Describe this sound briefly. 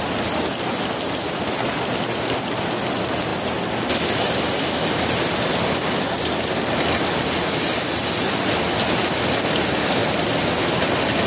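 Rainwater leaking through a shop roof and falling onto wet steel girders and puddled floor: a steady, dense rush of water.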